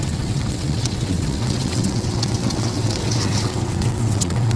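A car running at low speed, heard from inside the cabin with the window down: a steady low engine and road hum, with scattered light crackling ticks over it.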